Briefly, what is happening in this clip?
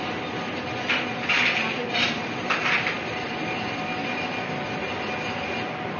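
Shop ambience: a steady background hum of the room.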